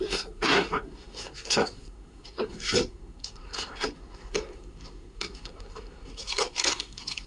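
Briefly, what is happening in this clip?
Clear plastic packaging crinkling and rustling as it is handled and pulled away from a pre-built model spaceship, in irregular crackles with a few sharp snaps.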